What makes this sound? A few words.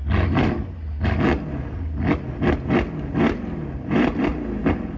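car exhaust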